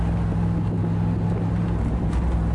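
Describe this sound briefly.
1991 Camaro Z28's tuned-port fuel-injected V8 running steadily while the car cruises, heard from inside the cabin over tyre and road noise.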